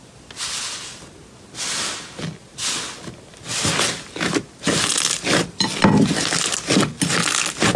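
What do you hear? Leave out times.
Hands squishing and squeezing slime.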